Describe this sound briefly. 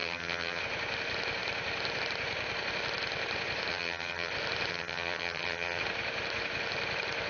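Buell 1125R's V-twin engine idling steadily while the motorcycle stands still.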